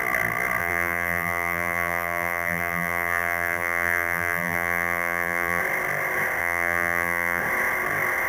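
Handheld high-speed rotary tool running with a steady high whine while its bit grinds a workpiece, with an uneven low rumble under the whine.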